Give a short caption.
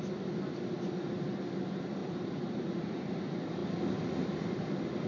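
Automatic car wash machinery running steadily, heard from inside the car: a continuous low hum and rush with a faint steady tone, slowly growing louder as the gantry comes closer.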